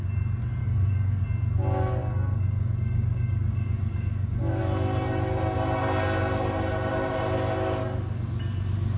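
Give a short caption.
Union Pacific diesel locomotive's multi-note air horn sounding the grade-crossing signal as the train approaches.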